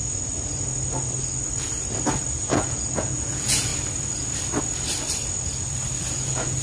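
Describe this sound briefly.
An insect trilling steadily at a high pitch, over a faint low hum, with a dozen or so short light knocks and clicks scattered through it.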